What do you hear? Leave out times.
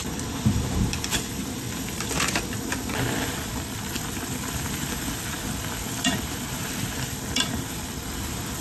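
Plastic ramen seasoning packets crinkling and rustling in several quick bursts as the soup powder and flakes are shaken and squeezed into a pot of water, with a few light ticks and clinks between.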